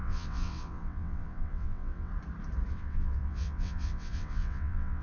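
Oily cloth rag rubbing over a small hand-forged steel knife blade, working linseed oil into the warm, freshly tempered steel: short scratchy rubbing strokes in a few clusters, over a steady low hum.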